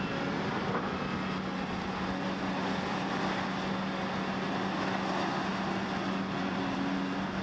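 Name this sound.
excavator engine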